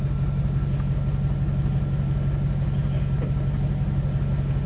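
A 1997 Land Rover Discovery Series I engine idling steadily with a low, even drone.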